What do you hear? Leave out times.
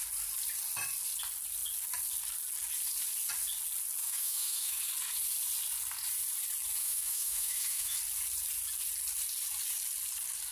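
Diced potatoes and onion sizzling steadily in oil in a large frying pan over high heat.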